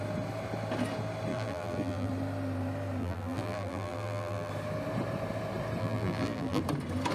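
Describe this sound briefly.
Bobcat S130 skid-steer loader's diesel engine running under load as it digs and carries soil.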